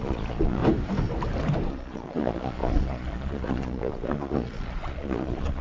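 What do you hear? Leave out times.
Wind rumbling on the microphone and water lapping against a small boat's hull, with scattered faint knocks and clicks.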